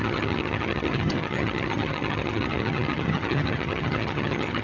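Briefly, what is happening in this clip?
Irregular metal clanks and knocks as a tractor's PTO drive shaft is worked by hand onto the splined input shaft of a wheat thresher, over an engine running steadily.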